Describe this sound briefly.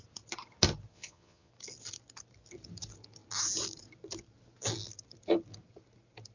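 Hands rustling and crinkling poly burlap mesh petals while fastening them to a wire wreath form.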